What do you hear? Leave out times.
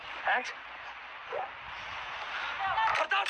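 Movie firefight soundtrack: rapid bursts of automatic rifle fire and single gunshots, with men shouting in between.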